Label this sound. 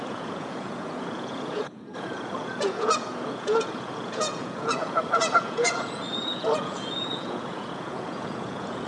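goose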